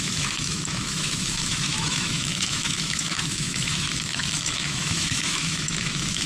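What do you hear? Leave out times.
Green chili peppers and eggs sizzling as they are stir-fried in a camping pan, with chopsticks clicking against the pan now and then as the food is stirred.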